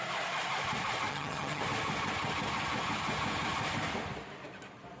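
Freshly rebuilt diesel truck engine being started: it cranks and catches, running in quick uneven pulses for about three seconds, then dies away about four seconds in. The stall is the engine being starved by a sticking fuel-cut solenoid, as the mechanic finds.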